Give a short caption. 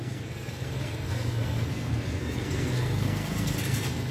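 Road traffic noise: a steady low engine rumble, with voices in the background.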